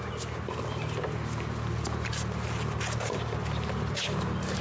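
Footsteps and a few light knocks on a hard tennis court over a steady low hum. The sharpest knock comes about three seconds in, followed a second later by a brief scuff.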